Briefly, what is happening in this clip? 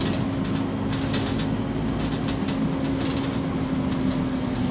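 Inside a Scania OmniCity city bus: the engine and drivetrain drone steadily under a constant whine.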